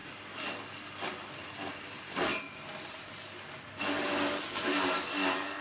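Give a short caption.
Electric grass chopper running with a steady motor hum.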